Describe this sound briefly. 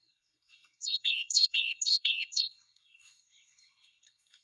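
Yellow-cheeked tit singing.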